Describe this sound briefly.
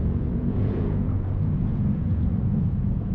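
Wind rumbling over the microphone of a camera on a moving bicycle, mixed with tyre and road noise.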